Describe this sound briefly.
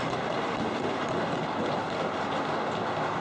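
Model train running round a layout's track: a steady rolling clatter of small wheels over the rails and rail joints, thick with fast clicks.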